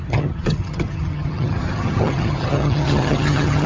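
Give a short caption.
Ram 5500's 6.7-litre Cummins turbo-diesel idling steadily.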